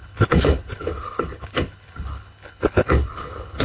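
Hand tools clicking and knocking against a tightly fastened metal part of a model buggy: a handful of sharp, irregular clicks, the loudest about half a second in and another strong one around three seconds in.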